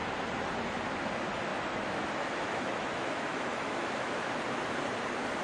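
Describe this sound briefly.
Steady rushing airflow and engine noise inside an Airbus A330 airliner in flight.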